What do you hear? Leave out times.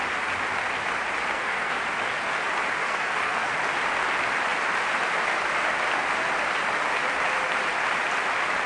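Audience applauding, a dense, even clapping that holds at a steady level.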